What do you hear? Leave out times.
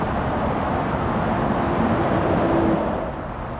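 Road traffic noise from lorries and cars passing on a dual carriageway.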